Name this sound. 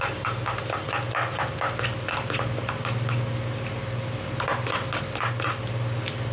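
spoon in bowl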